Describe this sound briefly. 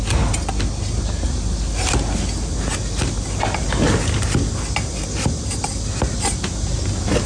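Donkey hoof being cut and trimmed.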